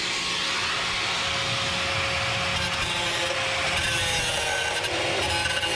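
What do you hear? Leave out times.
Angle grinder grinding rusted steel: a loud, continuous grinding rush over a motor whine that wavers slightly as the disc bites.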